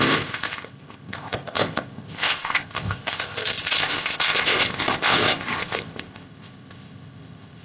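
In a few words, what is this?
card pack wrapper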